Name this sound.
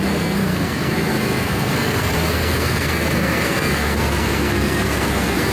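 scooter engine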